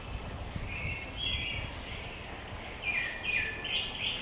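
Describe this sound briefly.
Songbirds singing outdoors.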